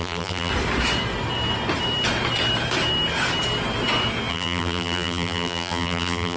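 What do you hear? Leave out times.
Crushr dumpster grinder truck at work: the engine and hydraulics run steadily while the spiked steel drum crunches and bangs debris down in a steel roll-off dumpster.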